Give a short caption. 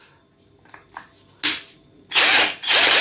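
Cheap Chinese cordless drill-driver: a new replacement battery pack is pushed into the handle with a few clicks.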